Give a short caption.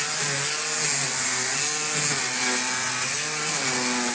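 Handheld electric sander running continuously against painted wood furniture, its motor pitch wavering slightly as it is pressed and moved along the edges and ridges, sanding through the fresh paint to distress it.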